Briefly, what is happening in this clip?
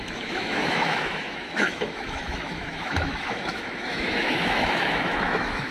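Seawater sloshing and splashing around a swimmer doing breaststroke, swelling and easing with each stroke.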